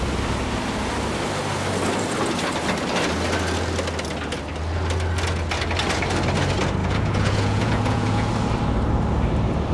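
Vehicles driving on a road: a steady low engine and road drone under rushing wind noise, with scattered crackles in the middle.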